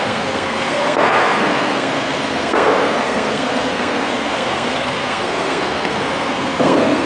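Steady hissing background noise, with a sharp knock about a second in, a second knock about two and a half seconds in, and a short rustling burst near the end.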